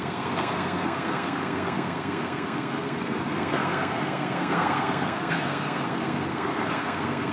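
Racquetball rally in an enclosed court: a few faint, sharp ball strikes off racquets and walls over a steady loud hum.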